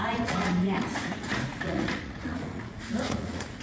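Indistinct voices talking quietly in a room, with no words clear enough to make out.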